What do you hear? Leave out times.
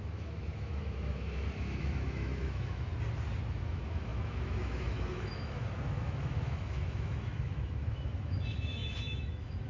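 Road traffic noise.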